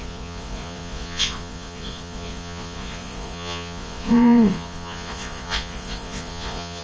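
Chewing and mouth sounds from eating mussels. Mussel shells click sharply now and then as they are picked apart by hand on the tray. Near the middle comes one short hum-like vocal sound.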